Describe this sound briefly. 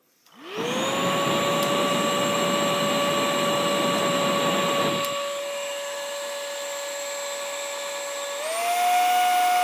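Handheld hair dryer blowing on a computer power supply board, its fan motor making a steady whine over a rush of air.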